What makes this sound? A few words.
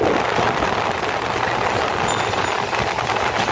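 vehicle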